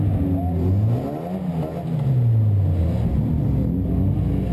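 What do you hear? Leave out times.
Euro Rod racing car's engine running close under a bonnet-mounted camera as the car rolls along at low speed.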